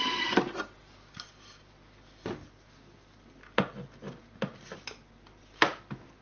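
Thermomix running briefly with a pitched whir that stops about half a second in, then scattered light knocks and scrapes at its stainless steel mixing bowl as the ground mustard mix is worked down.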